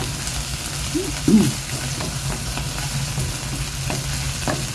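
Chopped chicken and chicken fat with ginger, garlic and onion sizzling steadily in a nonstick frying pan while the fat renders out. A wooden spatula stirs and scrapes continuously against the pan.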